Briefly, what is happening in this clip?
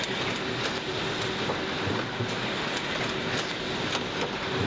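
Paper folding machine running.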